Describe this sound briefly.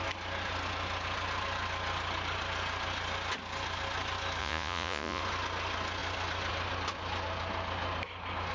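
Diesel engine of a Caterpillar 416 backhoe loader idling steadily.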